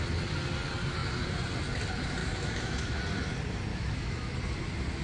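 Diesel locomotive engines running, a steady low rumble, as a light locomotive draws slowly toward the crossing past a standing freight train.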